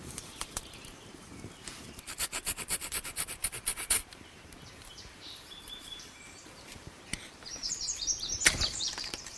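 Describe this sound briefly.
Knife blade of a multitool carving a dry wooden arrow shaft into a split prong tip.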